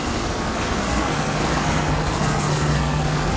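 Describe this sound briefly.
Freight train tank cars rolling past: a steady rumble of steel wheels on rail.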